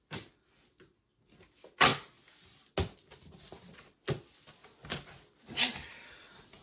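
Cardboard shipping carton being opened. Packing tape is slit with a blade, then the flaps are pulled back with a series of sharp cardboard knocks and scrapes, the loudest about two seconds in.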